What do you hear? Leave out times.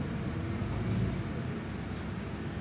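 Solaris Urbino 12 IV city bus on the move, heard from inside the cabin as a steady low rumble of engine and road noise, with a few faint clicks.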